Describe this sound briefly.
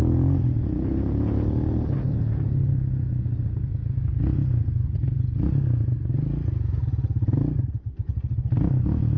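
Off-road motorcycle engine heard from the bike's own onboard camera, running under way.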